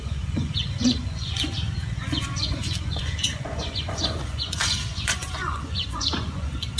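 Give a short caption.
Farmyard background: small birds chirping in short, scattered high notes over a low steady rumble.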